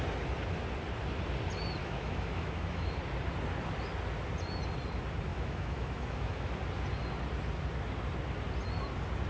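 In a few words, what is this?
ambient noise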